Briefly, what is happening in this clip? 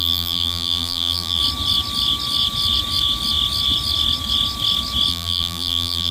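Insects chirping in a steady, rapid, evenly repeating pulse, with a faint steady high tone and a low rumble underneath.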